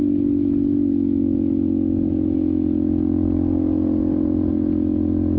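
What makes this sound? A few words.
motorcycle engine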